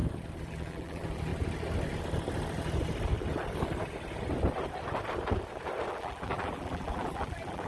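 Kubota compact tractor's diesel engine idling steadily, with a single sharp thump about halfway through.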